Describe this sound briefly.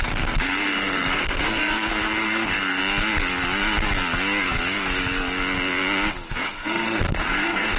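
2015 Yamaha YZ250F's four-stroke single-cylinder engine revving hard under a rider, its pitch climbing and falling through the gears. The throttle is shut off and reopened several times, with wind noise on the helmet camera.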